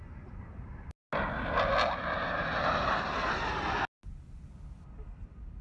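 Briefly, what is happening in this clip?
Military jets flying over, heard on a phone with wind rumbling on the microphone.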